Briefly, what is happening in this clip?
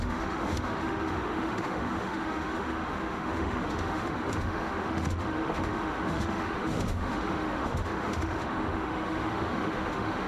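Steady road and engine noise of a car driving on a highway, heard from inside the cabin: a continuous low rumble with a steady hum and a few faint clicks.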